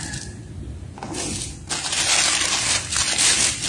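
Rustling and crinkling from something handled close to the microphone. It comes in two stretches starting about a second in, and the second is longer and louder.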